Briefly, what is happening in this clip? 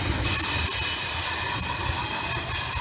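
A train rolling past on the rails: a steady low rumble of wheels and cars, with thin high-pitched wheel squeal above it.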